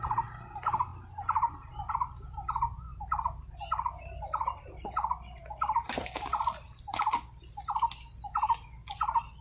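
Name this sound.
bird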